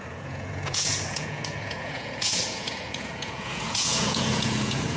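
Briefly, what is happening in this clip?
Hand hammer striking a hot axe head on a small anvil.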